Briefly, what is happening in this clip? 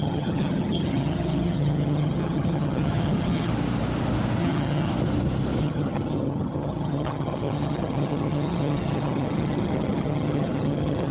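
A motorcycle engine running steadily as the bike rides along the road.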